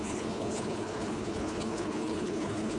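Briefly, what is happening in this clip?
Marinated chicken and its liquid cooking in a hot stainless steel pot as it is tipped in and stirred with a wooden spoon, with a few short knocks of the spoon against the pot over a steady low hum.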